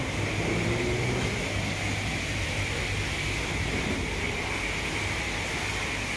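Self-serve car wash pressure-washer wand spraying water onto a car: a steady hiss of spray with a steady low hum beneath it.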